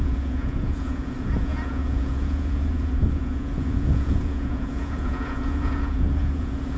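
Passenger ferry's engines running with a steady low drone and hum heard from the deck while under way, with some wind on the microphone.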